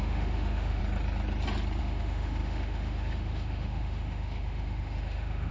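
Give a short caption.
Tractor's diesel engine running steadily as it pulls a seed drill that is sowing.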